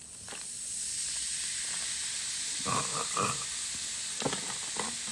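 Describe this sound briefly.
Pepsi Zero poured from a plastic bottle into a cup of ice.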